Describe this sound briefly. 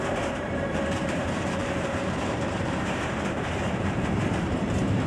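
Electric freight train, a DB Class 185 locomotive hauling a string of tank wagons, passing close by over a steel bridge and growing louder, the wheels clattering over rail joints.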